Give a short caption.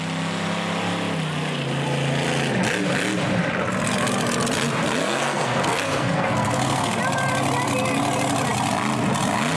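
Mud truck engine revving hard, its pitch climbing and dropping again and again.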